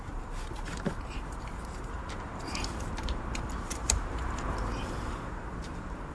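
Scattered light clicks and plastic rattles as fuel-line quick-connectors are handled and pushed onto a diesel fuel filter. A steady low rumble runs underneath.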